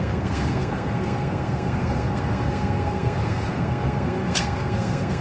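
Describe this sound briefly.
Steady low background rumble with a faint constant hum.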